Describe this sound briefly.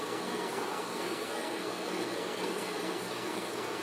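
Industrial sewing machine running steadily, a constant motor hum with even machine noise.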